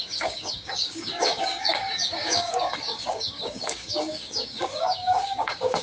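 Chickens clucking faintly in the background, with a steady run of short high chirps, several a second, and lower clucks now and then.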